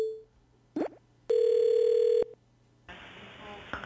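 Telephone tones from a computer softphone dialer. A short beep sounds as the call is hung up, a brief chirp follows about a second in, then a steady call tone lasts about a second as the number is redialled. Near the end a new phone line opens with a faint hiss.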